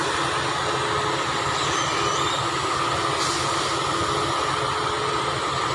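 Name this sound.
construction machinery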